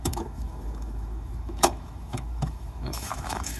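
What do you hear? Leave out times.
Key jangling and clicking in the rear hatch lock of a 1981 Datsun 280ZX.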